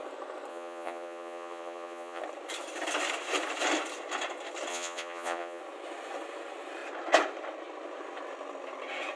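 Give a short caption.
Diesel engines of a JCB backhoe loader and a tractor running steadily while the backhoe digs soil, with scattered clanks and knocks from the bucket and arm.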